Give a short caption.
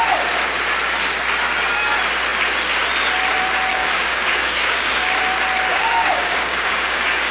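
Large audience applauding steadily, a dense patter of many hands clapping.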